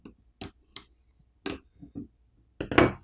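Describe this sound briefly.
Small, sharp clicks and taps of a plastic pry tool on a smartphone's internal connectors as the sub-board flex cable and coaxial cable ends are popped off, about a dozen in irregular succession.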